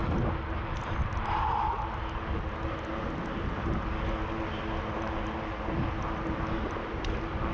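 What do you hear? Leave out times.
Steady rush of wind over an action camera's microphone, mixed with the rolling noise of bicycle tyres on a paved trail, as the bike rides along at speed.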